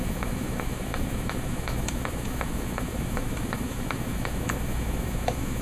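Light, regular ticking, about three ticks a second, over a steady low hum.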